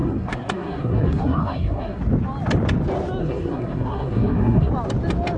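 Gill net being hauled into a small boat with chum salmon thrashing in it: irregular sharp wet slaps and knocks, several in quick succession, over a steady low wind rumble on the microphone.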